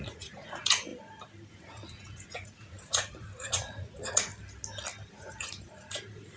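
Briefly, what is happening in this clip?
Chewing puri soaked in egg masala gravy.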